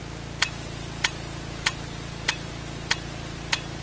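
Pelican 1.5-inch impact rain gun sprinkler running: its swing arm strikes the water jet with a sharp click about every 0.6 seconds, seven times, over a steady low hum and hiss of water.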